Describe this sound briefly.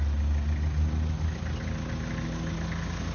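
Kubota M9000's four-cylinder diesel engine running.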